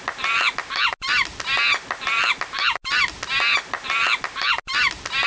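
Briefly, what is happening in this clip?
Rapid, high-pitched animal calls, like chattering or honking.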